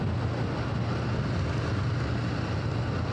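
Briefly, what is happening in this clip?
Motorcycle engine running steadily at cruising speed, a constant low hum under a steady rush of wind and road noise on the microphone.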